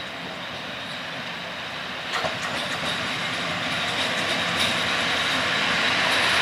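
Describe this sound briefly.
An ET22 electric freight locomotive running light past at close range, its wheels running noisily over the rails.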